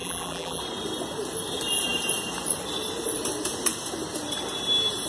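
Domestic pigeons (desi high-flyers) cooing: a steady, wavering low murmur.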